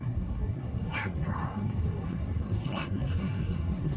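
Steady low rumble of a moving car heard from inside the cabin, with a few short bits of a woman's voice over it.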